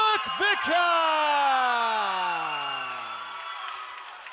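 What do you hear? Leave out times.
A ring announcer on a PA microphone calls out a fighter's surname in one long, drawn-out cry. The cry falls slowly in pitch and dies away in the hall's echo. Crowd cheering and applause follow.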